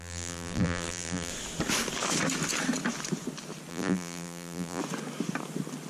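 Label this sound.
fish flopping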